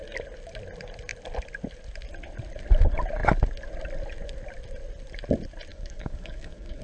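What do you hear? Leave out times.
Water heard underwater through a GoPro's waterproof housing.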